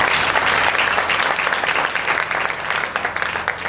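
Audience applauding: many hands clapping at once, fullest at the start and easing off a little toward the end.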